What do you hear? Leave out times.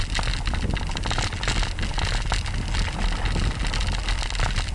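Mountain bike riding over a rocky dirt trail: wind buffeting the camera microphone with a low rumble, over a dense, constant rattle and crackle of the tyres and bike on stones and gravel.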